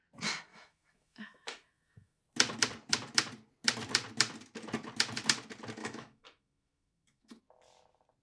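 Typewriter keys being struck: a few scattered strokes, then a fast unbroken run of typing lasting about four seconds, then a few faint clicks near the end.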